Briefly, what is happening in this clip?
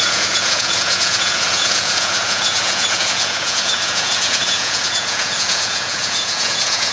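Combine harvester running close by with tractors.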